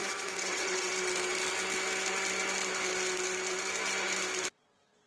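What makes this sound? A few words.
blender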